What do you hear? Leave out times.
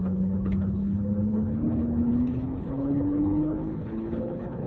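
Porsche Cayman S (987) 3.4-litre flat-six engine heard from inside the cabin at track pace: its pitch sags through a corner.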